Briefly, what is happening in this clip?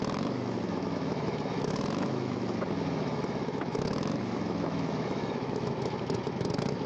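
Harley-Davidson Shovelhead 45-degree V-twin idling, heard close to its exhaust as a steady beat of firing pulses.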